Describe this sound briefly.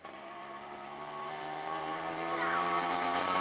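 A small motorcycle's engine revving and coming closer.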